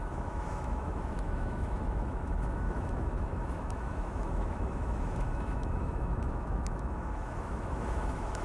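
Steady low rumble of wind and a motoring sailing schooner's engine on deck, with a faint thin machine whine and a few light clicks.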